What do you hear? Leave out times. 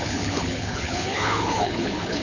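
Several children's voices calling and chattering as they play in a swimming pool, with light water splashing and a steady low hum underneath.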